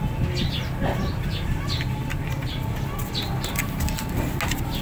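A bird chirping over and over, short high chirps about twice a second, with one sharp click about four and a half seconds in.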